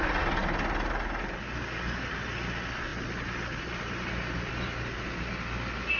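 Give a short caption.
Diesel farm tractor engine running as the tractor drives along a road.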